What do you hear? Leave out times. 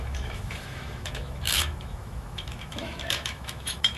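Small metallic clinks and ticks of a U-bolt and nut against a steel well casing as the nut is started on the bolt by hand.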